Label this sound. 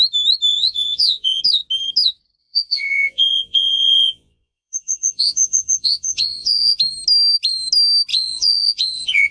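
canary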